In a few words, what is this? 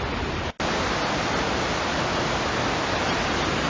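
waterfall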